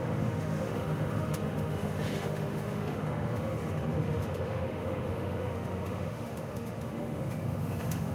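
HGV lorry's diesel engine running at low speed, heard from inside the cab: a steady low drone with a faint steady hum above it.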